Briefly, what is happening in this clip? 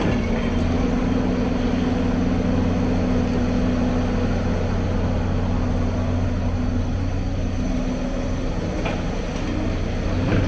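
Hyundai crawler excavator's diesel engine running under hydraulic load, its drone rising and easing as it digs and swings.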